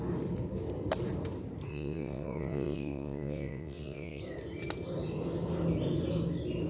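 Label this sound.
pruning shears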